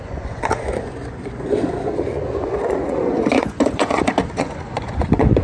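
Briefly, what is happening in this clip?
Skateboard wheels rolling on a concrete bowl.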